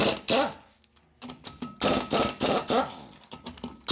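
Pneumatic impact wrench hammering on a wheel's lug nuts in a series of short loud bursts, loosening them to take the wheel off.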